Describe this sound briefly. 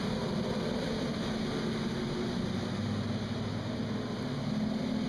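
Outboard motors of tournament fishing boats running on the water, mixed with wind and splashing wake.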